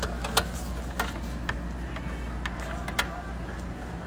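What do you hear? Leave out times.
Handling noise of a phone held in the hand.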